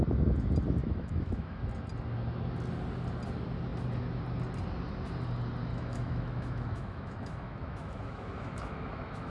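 A distant engine hums steadily, with a louder low rumble at the start and a low drone that holds from about two seconds in to about seven.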